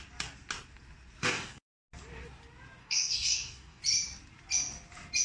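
Four sharp taps of a mallet striking a wood chisel as it carves bonsai deadwood. After a cut, a run of short, high chirps about every half second, like a small bird calling.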